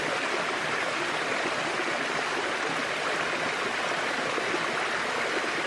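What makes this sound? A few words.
waterfall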